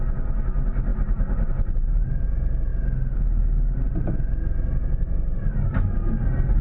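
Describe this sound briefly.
Sidecar motorcycle engine running on the move, its pitch drifting a little, over heavy wind rumble on the microphone.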